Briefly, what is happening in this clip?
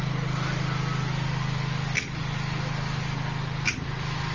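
Four-cylinder Perkins diesel engine of a 22 kVA generator running steadily inside its closed sound-proof canopy, giving an even low drone.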